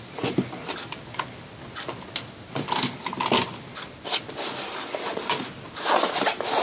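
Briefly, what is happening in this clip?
Handling noises from a Black Shark gaming headset and its fabric carrying case being moved about on a hard tabletop.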